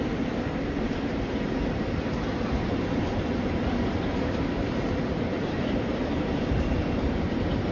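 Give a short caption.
Steady low mechanical rumble with a faint hum, unchanging throughout.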